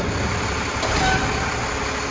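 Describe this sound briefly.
Mack TerraPro front-loader garbage truck's diesel engine running as the truck pulls back from the dumpster.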